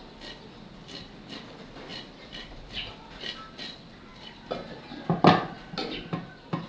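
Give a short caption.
Food being grated by hand on a flat metal grater.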